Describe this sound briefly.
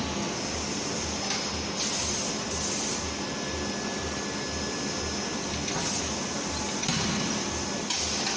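Forge-shop machinery running around an Anyang C92K CNC hydraulic die-forging hammer as it forges hot eye-bolt blanks.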